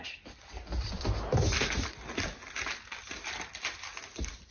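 Deutsch Drahthaar puppy's claws clicking and scrabbling on a hardwood floor as it chases and picks up a thrown toy, with irregular light crinkling and a few dull knocks, the loudest about one and a half seconds in.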